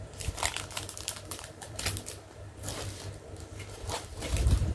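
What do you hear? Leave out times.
Clear plastic packaging crinkling in irregular bursts as hands handle and turn a wrapped toy, with soft low bumps of things being set on the table.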